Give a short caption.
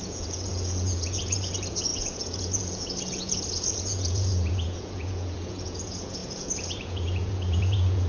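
Mercedes-AMG G 63's 4.0-litre twin-turbo V8, first heard as a low, quiet hum with birds chirping.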